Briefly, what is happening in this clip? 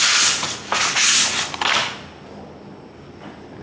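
Pages of a paperback picture book being flipped and handled.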